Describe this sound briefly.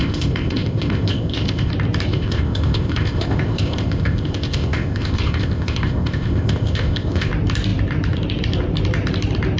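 Fast, continuous typing on a mechanical keyboard fitted with CMK Peach Blossom keycaps: a dense, unbroken stream of key clacks, keys struck in quick succession as in a typing speed test.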